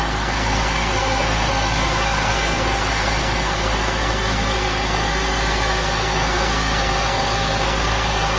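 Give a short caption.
Jeep Wrangler 4xe's 2.0-litre turbocharged four-cylinder idling steadily on a cold start with an aFe Super Stock intake and Pro DRY S filter fitted. It is heard first at the engine bay, with a hissing intake and engine sound.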